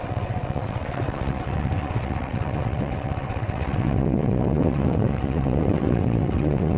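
A moving vehicle's engine and wind buffeting the microphone: a steady low rumble that grows louder and rougher about four seconds in.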